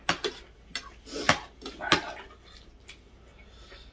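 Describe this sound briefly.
Eating at the table.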